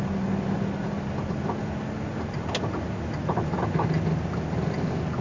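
Cabin drone of a Volkswagen Touareg 3.0 TDI V6 diesel driving slowly while towing a long caravan, a steady low hum over road noise whose pitch drops a little about halfway. A sharp click about two and a half seconds in and a few light knocks just after.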